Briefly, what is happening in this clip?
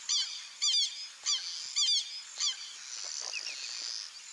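A mixed flock of wetland birds calling.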